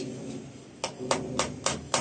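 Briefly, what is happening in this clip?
Handling noise.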